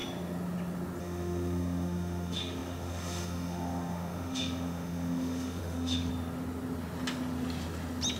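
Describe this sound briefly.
Small bird chirping.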